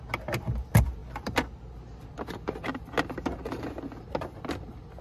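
A portable tow brake unit's power cord and plug being handled and plugged into a car's power socket: a string of small clicks and rattles, with one sharp knock about a second in.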